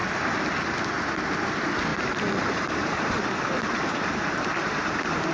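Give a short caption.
Gentle steady rain falling on wet ground, with many irregular raindrop ticks.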